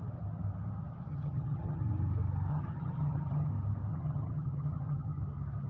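Vehicle engine idling in a low, steady drone, which swells from about a second in as a motorcycle passes close by.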